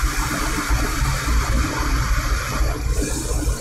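Hot air rework station blowing a steady hiss of air onto the circuit board, set low (235 °C, airflow 75) to soften the coating around the components.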